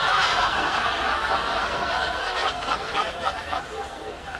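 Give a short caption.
Studio audience laughing, many people at once.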